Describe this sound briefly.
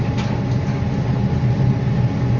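Electrolux tumble dryer running in the last minutes of its drying cycle: a steady motor and fan hum with a thin high tone over it, and the drum tumbling the laundry with light, irregular clicks and taps.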